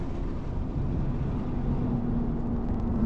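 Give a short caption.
Car engine heard from inside the car while lapping a race track under hard acceleration. Its pitch climbs slowly through each gear and drops sharply at the shifts.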